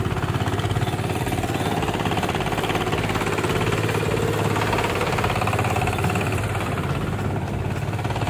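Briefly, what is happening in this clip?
Single-cylinder Chinese diesel engine of a homemade boat tractor running steadily under load with a rapid, knocking chug as the tractor ploughs through deep paddy-field mud.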